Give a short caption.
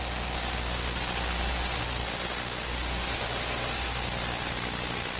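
Natural gas compressor station machinery giving a steady low drone under a constant hiss.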